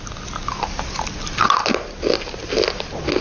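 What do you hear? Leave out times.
Close-miked biting and crunchy chewing of white chalk-like sticks: sharp crunches come in clusters as pieces are bitten off and chewed.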